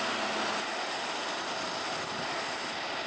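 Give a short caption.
Jet airliner engines running: a loud, steady rushing noise with a constant whine through it.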